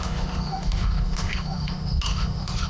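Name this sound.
clinking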